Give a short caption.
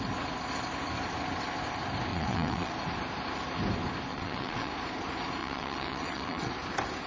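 A vehicle's engine running steadily with road noise, heard from inside the vehicle, with a few low thuds.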